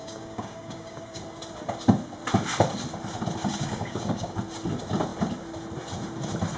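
Mastiff puppies scrambling about on a wooden floor: quick, irregular pattering and scuffling of paws and claws, with knocks, starting about two seconds in over a faint steady hum.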